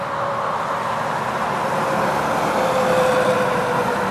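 A vehicle passing by: a steady rush with a faint hum that slowly drops in pitch, swelling to its loudest about three seconds in.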